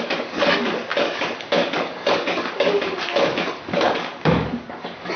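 A pumpkin being carved: short, irregular scraping and cutting strokes of a carving tool in the pumpkin, several a second, with one louder knock about four and a half seconds in.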